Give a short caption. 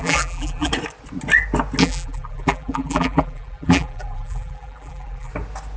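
A MIDO MD-202 plug-in burner controller being handled and pushed onto its socket.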